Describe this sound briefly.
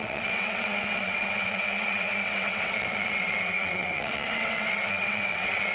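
Walkera QX350 quadcopter's electric motors and propellers whining steadily, heard close up from the drone's own camera, the pitch wavering slightly up and down as the throttle changes.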